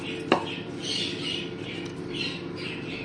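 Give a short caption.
Hands turning boiled drumstick pieces in a dry spice and rice-flour coating in a bowl.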